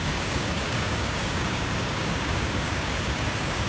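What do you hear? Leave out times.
Waterfall pouring onto a road.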